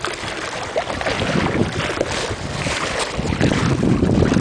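Wind buffeting the microphone over water sloshing against a fishing kayak's hull as a hooked fish tows the boat. It grows louder and rougher toward the end.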